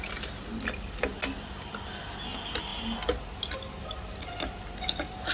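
Water being poured slowly from a plastic measuring jug into a plastic water bottle: a faint trickle with scattered, irregular small ticks of drips.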